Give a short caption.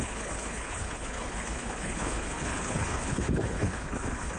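Steady low rumble of truck engines and traffic on the highway.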